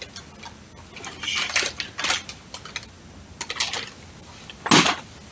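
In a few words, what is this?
plastic bag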